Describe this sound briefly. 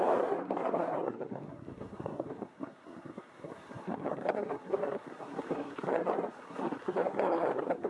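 Strong gusty wind buffeting the microphone, blowing snow across the ground.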